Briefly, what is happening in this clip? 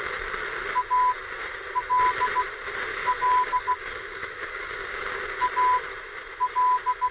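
Morse code: a single high beep keyed in short and long pulses in irregular groups, over steady radio static.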